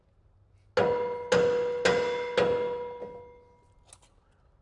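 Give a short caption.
Rubber mallet tapping a steel drive sprocket outward along its shaft to align it.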